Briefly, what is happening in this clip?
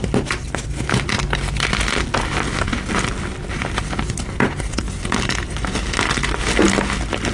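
Dyed blocks of gym chalk crushed and crumbled by hand into a pile of chalk powder and chunks: irregular crunches and crackles, some sharper snaps among them.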